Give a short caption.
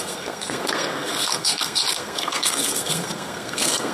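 Strips of cardstock being handled and rubbed against a card on a craft mat: a scatter of short, light paper scrapes and taps.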